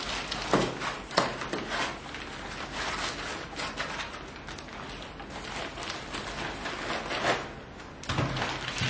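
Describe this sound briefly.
Unpacking a projector screen kit: plastic wrapping crinkling and rustling, and the wrapped frame rails and cardboard box knocking and clattering in irregular bumps.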